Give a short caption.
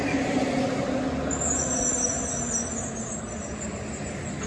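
Street traffic passing.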